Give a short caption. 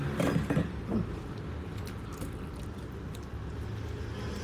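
Close-up eating sounds: a man chewing and tearing food apart with his hands.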